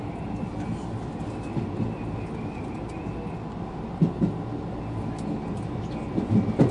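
Electric commuter train running at speed, heard from inside the front car: a steady rumble of wheels on rails, with a few louder surges about three and a half seconds in and again near the end.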